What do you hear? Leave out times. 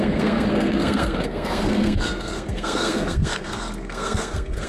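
Mountain bike rolling fast down a dirt trail.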